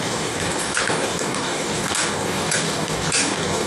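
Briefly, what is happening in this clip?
Scattered light clicks and knocks from handling the freshly reassembled Daisy Powerline 15XT CO2 BB pistol, its parts tapping and clicking irregularly, over a steady background hiss.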